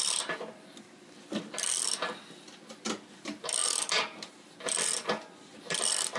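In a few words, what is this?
ratchet wrench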